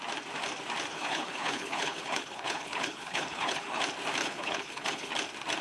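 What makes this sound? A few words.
steam sawmill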